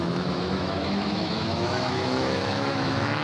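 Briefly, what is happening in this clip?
Several demolition derby cars' engines revving and running together, their pitch rising and falling over and over as the cars drive and manoeuvre.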